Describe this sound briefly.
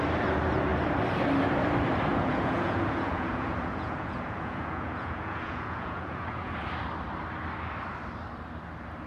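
Steady outdoor rushing noise.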